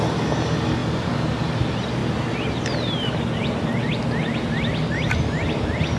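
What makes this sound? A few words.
bird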